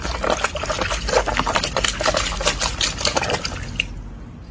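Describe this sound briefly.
Husky puppy splashing and pawing in water in a shallow plastic tub.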